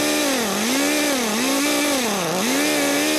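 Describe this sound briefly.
Poulan Predator two-stroke chainsaw running unevenly, its engine note surging up and down, typical of the dirty carburetor the owner suspects.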